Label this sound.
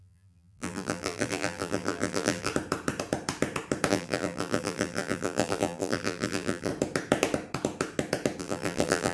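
tapping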